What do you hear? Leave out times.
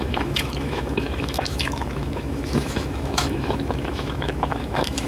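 Close-miked mouth sounds of eating shrimp and Alfredo pasta: chewing and biting with many short, wet clicks and smacks, over a steady low hum.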